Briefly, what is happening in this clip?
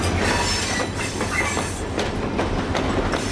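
The horn of former Coaster F40PHM-2C diesel-electric locomotive 2103 blows two long, loud multi-note blasts.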